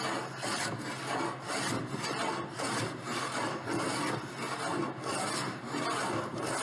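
Hand bench plane shaving a walnut slab and its black epoxy fill, in quick back-and-forth strokes, about two a second: the surface being planed smooth after flush-trimming with a router.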